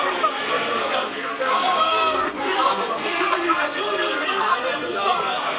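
Many people's voices talking over one another at once, a steady crowd chatter.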